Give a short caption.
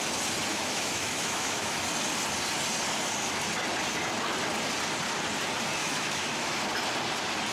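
A train running along the track: a loud, steady noise of wheels on rails that holds evenly throughout.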